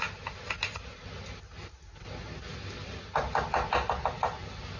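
Wooden spatula knocking against the side of a non-stick kadai while stirring a thick curry. There are a few light clicks at the start, then a quick run of about eight knocks a little past the middle.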